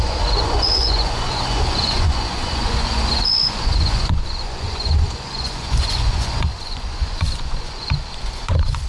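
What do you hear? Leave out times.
Crickets chirping in a steady, rhythmic pulse.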